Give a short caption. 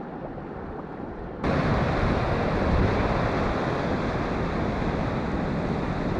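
Water sounds of carbonated mineral springs.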